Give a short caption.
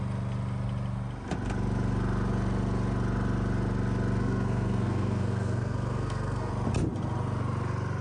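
Small Honda portable inverter generator running at a steady speed with an even engine hum.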